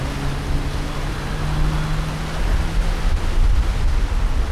Soundscapes > Urban
Mumbai city - waves and traffic
Recorded this one afternoon in Mumbai, India as the waves crashed the stones on one side, and traffic continued with its rhythm on the other side. I moved my zoom h1n recorder 360 degrees to get in the soundscape of the city surrounded by sea.
ambience, city, field-recording, india, mumbai, people, sea, soundscape, traffic, waterbody